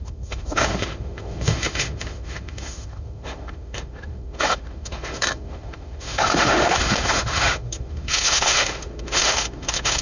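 Takeout food packaging being handled: a plastic salad cup and a foam clamshell box clicking, scraping and rustling, with a dense stretch of scratchy rustling a little past the middle as the foam box is fetched and opened.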